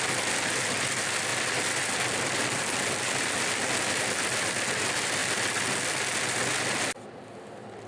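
Heavy rain hitting a truck cab's windscreen, together with the noise of the lorry driving on the wet motorway, as a loud, steady rushing. About six and a half seconds in it drops off abruptly to a much quieter level.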